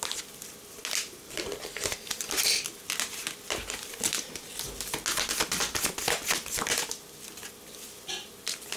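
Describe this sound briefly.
Tarot cards being shuffled and handled by hand: bursts of quick flicking and rustling card noise, broken by short pauses.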